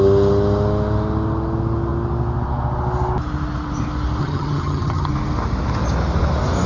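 Sports-car engines on a road: one engine's note climbs slowly as the car pulls away, then drops to a lower, steady note about three seconds in as a Honda S2000's four-cylinder engine runs at low revs while it rolls out of a side junction.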